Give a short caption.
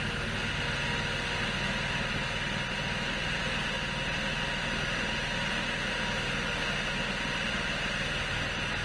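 Air-blast orchard sprayer running steadily, its big fan blowing oil spray into the apple trees, with the tractor engine running underneath. The sound is a continuous, even rush with a few steady tones in it.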